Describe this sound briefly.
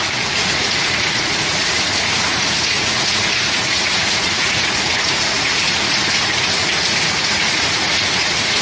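Heavy rain pouring steadily.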